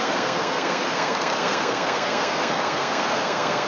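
River water rushing over a stony riffle of the Río Esva: a steady, even rush.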